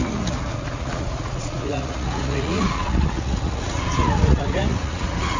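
Motorcycle engine running at low, steady revs as the bike rolls slowly down a steep gravel track, with a rougher low rumble of the ride from about halfway.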